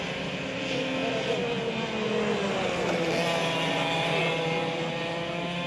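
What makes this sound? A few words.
kart engine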